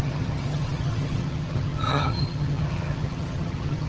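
A person's short, sharp breath about two seconds in, taken while doing a bodyweight exercise, over a faint steady low hum.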